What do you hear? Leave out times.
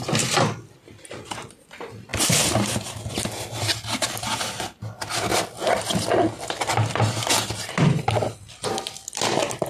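Clear plastic stretch wrap on a cardboard parcel being slit with a metal blade and torn open. It goes in irregular bursts of crinkling, tearing and scratching against the cardboard, with short pauses between.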